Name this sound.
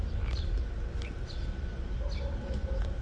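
bird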